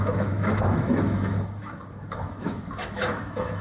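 Excavator at work: a steady diesel engine hum that fades after about a second and a half, with scattered knocks and crunches, the sharpest about a second in.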